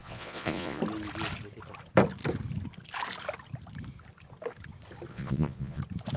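Water sloshing against the hull of a small outrigger boat, with a few knocks on the hull; the sharpest knock comes about two seconds in.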